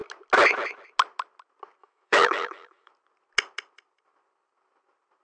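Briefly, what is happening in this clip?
A person's voice making short, loud non-word vocal outbursts separated by pauses, with a few sharp clicks between them.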